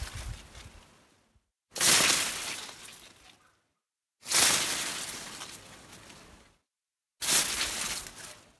S Amb HittingBushes Mono 02
Hitting some bushes.
Bush, Bushes, Field-Recording, Hit, Leaves, Park, Trees